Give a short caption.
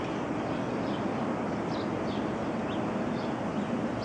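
Blizzard wind blowing steadily.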